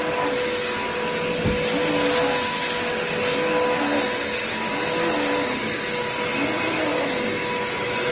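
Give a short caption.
Dirt Devil Express upright vacuum cleaner running steadily on carpet, with a constant motor whine.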